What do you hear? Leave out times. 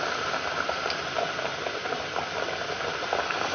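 Sliced vegetables deep-frying in a pot of hot oil: a steady sizzle with scattered small pops, mixed with the bubbling of a pot of rice boiling alongside.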